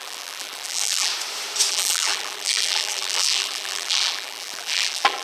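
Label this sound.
wood board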